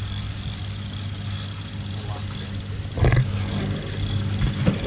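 A steady low mechanical hum, with a short loud thump a little over three seconds in. The sound cuts off abruptly near the end.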